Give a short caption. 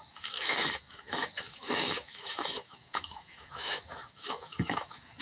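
Eating a spicy chicken drumstick by hand: wet chewing and many short lip-smacking clicks, broken by several hissing breaths drawn in and let out through the mouth.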